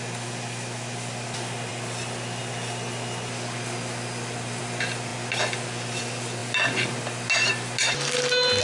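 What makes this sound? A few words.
dishes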